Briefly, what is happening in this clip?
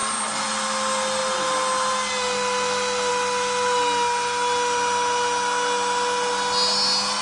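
Corded trim router running continuously, cutting into a wooden door-frame head to make the recess for a drop-bolt lock.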